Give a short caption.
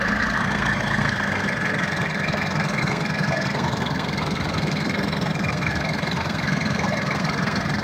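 Fishing boat's inboard engine running steadily under way, a fast, even chugging.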